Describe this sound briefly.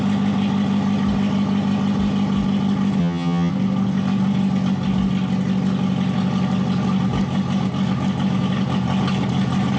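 Straight-piped Nissan mini truck engine idling steadily just after being started, loud and even.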